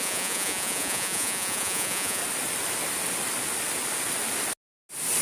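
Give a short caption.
Flooded mountain stream in spate, a steady loud rush of churning floodwater pouring over a road.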